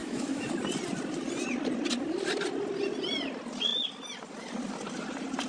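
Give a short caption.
An engine running steadily, its pitch drifting slowly up and down.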